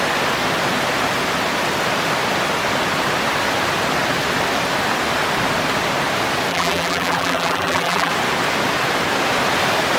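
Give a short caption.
Heavy rain falling steadily, an even hiss.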